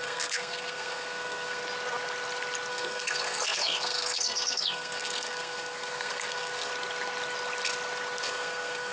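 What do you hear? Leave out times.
Light handling and scraping of an unfired clay teapot with small hand tools.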